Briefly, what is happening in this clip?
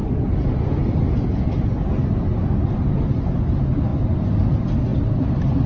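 Interior running noise of a JR East E231-800 series electric commuter train.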